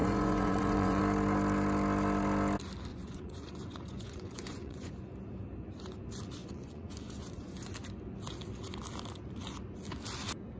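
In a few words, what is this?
coffee machine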